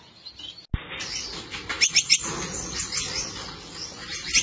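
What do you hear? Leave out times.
Gouldian finches chirping.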